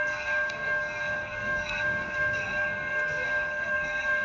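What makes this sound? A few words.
crossing bell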